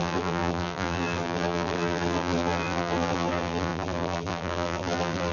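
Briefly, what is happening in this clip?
A string of firecrackers going off.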